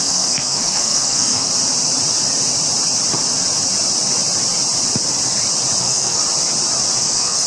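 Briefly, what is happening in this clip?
Loud, steady, high-pitched drone of a summer insect chorus, unbroken throughout.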